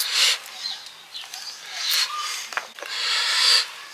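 Raw radish being cut into slivers against a hand-held knife blade: three rasping slicing strokes, the last one longer.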